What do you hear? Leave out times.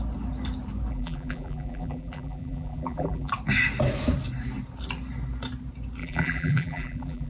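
A person chewing a mouthful of soft cookie, with wet mouth clicks and lip smacks scattered through.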